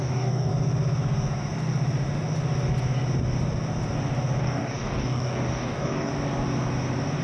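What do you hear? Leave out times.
A steady low drone from an engine running, wavering slightly in pitch with no clear rise or fall.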